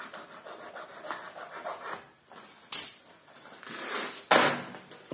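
Cardboard and paper rubbing and scraping as hands work at a tightly packed carton of paperback books. There are two sharp, loud cracks of cardboard, about two and a half seconds in and again a second and a half later.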